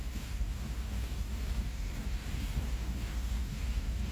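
Heavy rain and high wind on a semi truck's cab while it drives: a loud, steady deep rumble with an even hiss of rain over it.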